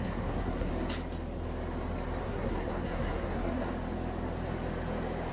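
Tractor-driven wheat thresher running steadily under load, its drum and blower droning together with the Fiat 640 tractor's engine that powers it.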